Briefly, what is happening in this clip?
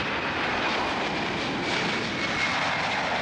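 Boeing KC-767 tanker's two turbofan engines at take-off thrust as it lifts off and climbs out.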